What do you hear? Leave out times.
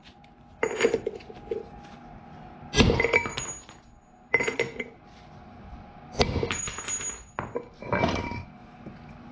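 Steel bearing-press tool parts and sockets clanking and clinking against each other and the hub as the press is fitted to push out a rear wheel bearing.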